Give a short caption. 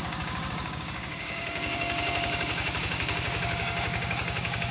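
Single-cylinder diesel engines of Kubota and Yanmar two-wheel hand tractors running steadily under load while tilling mud.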